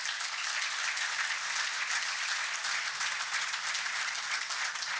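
A large audience applauding: dense, steady clapping that starts suddenly.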